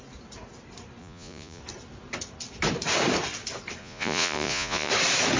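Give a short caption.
Dog splashing at the water in a small plastic kiddie pool, water sloshing and slapping, in bursts.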